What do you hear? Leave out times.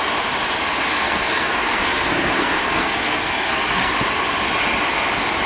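A Boeing 757-300's Rolls-Royce RB211 turbofan engines at takeoff thrust during the takeoff roll. The jet noise is loud and steady.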